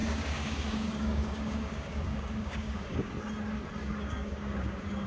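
Road traffic on a busy city street: the steady low rumble of passing vehicles with a steady engine hum.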